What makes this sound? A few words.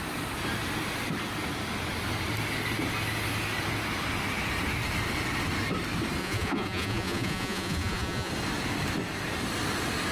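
steam train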